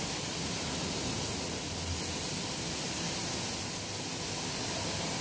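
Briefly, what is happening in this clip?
Steady, even hiss of industrial biscuit-line machinery running: conveyors, forming rollers and oven equipment.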